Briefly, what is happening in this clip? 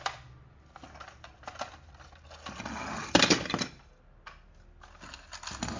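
Toy race cars and their plastic packaging being handled during an unboxing: irregular sharp clicks and taps of hard plastic.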